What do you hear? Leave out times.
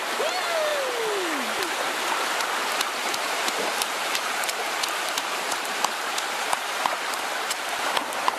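A small fire of dry leaves and twigs crackling.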